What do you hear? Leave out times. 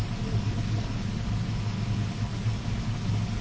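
A steady low rumble with a faint hum, unchanging throughout.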